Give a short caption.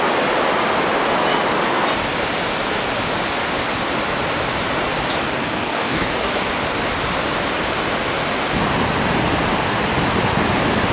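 Steady rush of the glacial Milk River (Dudh Kosi) in the gorge below.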